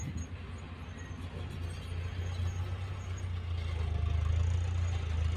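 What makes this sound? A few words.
construction vehicles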